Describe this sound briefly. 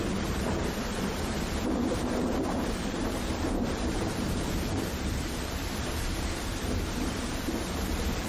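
Thunderstorm: steady rain with rolling thunder.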